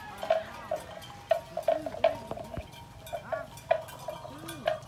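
Bell on a grazing water buffalo clonking irregularly, about two hollow knocks a second, as the animal moves.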